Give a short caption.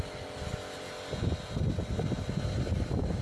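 A motor hums steadily.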